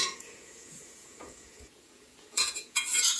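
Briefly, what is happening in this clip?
A metal spoon clinking against a clay pot.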